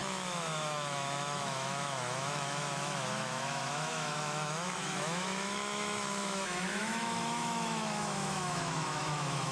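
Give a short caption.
Several two-stroke chainsaws running at once, their engines constantly revving up and down as they cut into wood for carving.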